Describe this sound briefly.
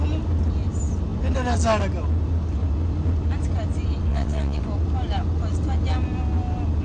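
Loud, steady low rumble of a moving car heard from inside its cabin, with faint voices now and then.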